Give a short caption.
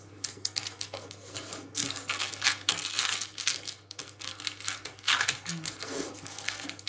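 Baking paper lining a springform pan crinkling and rustling while hands press crumbly chocolate dough into the base and up the sides.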